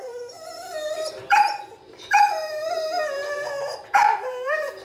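A dog giving a run of drawn-out whining howls, about five calls with a wavering, sliding pitch. The longest call, in the middle, lasts about a second and a half.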